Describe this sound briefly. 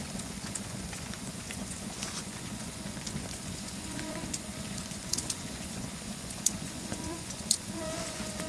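Wood campfire burning, with a steady low rush of flame and scattered sharp crackles and pops from the burning logs.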